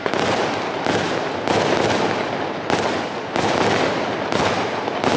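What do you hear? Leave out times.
Aerial fireworks display: shell bursts going off in quick succession, with no pause and the noise never dying down between the bangs.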